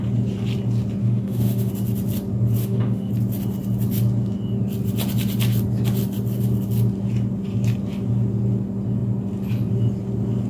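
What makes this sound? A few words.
gun cleaning rod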